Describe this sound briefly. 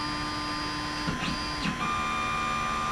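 Ender 3 Max 3D printer auto-homing: its stepper motors whine in steady tones, with the pitch sliding down and up as the axes slow, stop and start again.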